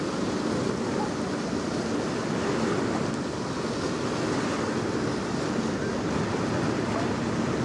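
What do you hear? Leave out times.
Strong wind buffeting the microphone over choppy river water splashing, a loud steady rush with a faint low hum underneath.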